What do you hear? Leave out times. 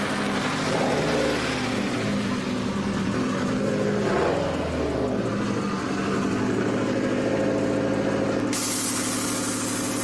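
Subaru WRX STI's turbocharged 2.5-litre flat-four running as the car is driven slowly out.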